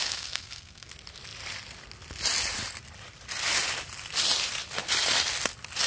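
Footsteps crunching through dry brush and undergrowth, one heavy step every second or so.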